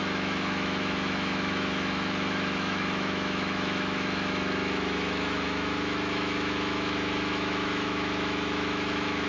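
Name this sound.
engine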